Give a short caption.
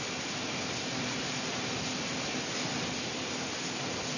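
Steady machinery noise on a wire mesh welding line: an even, loud hiss with a constant low hum underneath.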